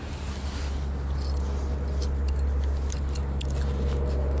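A steady low mechanical hum from the boat's motor, with a few light metallic clinks from the lure's treble hooks and split rings as it is handled, mostly in the second half.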